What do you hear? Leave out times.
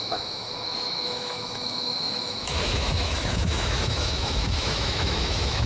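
Steady high chirring of night insects.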